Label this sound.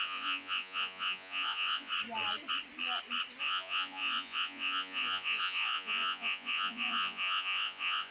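animal call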